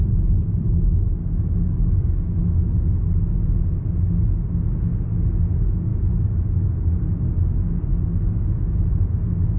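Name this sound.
vehicle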